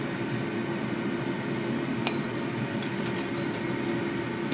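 Cooked shrimp being lifted off an electric grill into a ribbed glass dish, with light clicks and one sharp clink about two seconds in. A steady hiss with a low hum runs underneath.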